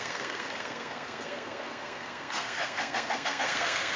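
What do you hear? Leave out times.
Street traffic with motorbike and auto-rickshaw engines running.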